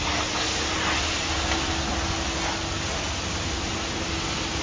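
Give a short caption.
High-pressure water spraying from a self-service car wash lance onto a car.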